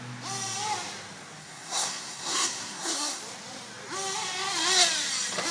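Nitro-powered RC buggy's small glow-fuel engine revving up and falling back again and again, in short bursts about every half second to a second.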